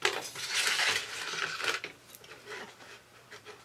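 Rubbing and scraping for about two seconds, then a few light knocks, as the iPad in its housing is slid across the bench to bring the other connector under the microscope.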